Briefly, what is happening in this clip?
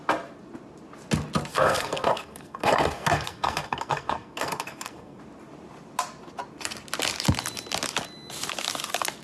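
Plastic grocery bags and food packaging crinkling and rustling as groceries are handled and unpacked, with scattered light knocks of items set down on the counter.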